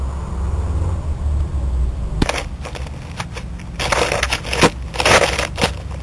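Aerosol spray-paint can hissing against a wall in two bursts of about a second each, after a few sharp clicks.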